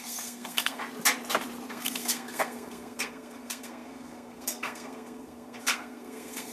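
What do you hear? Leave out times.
Oil burner on a Peerless boiler running with a steady hum, under scattered light knocks and handling clatter.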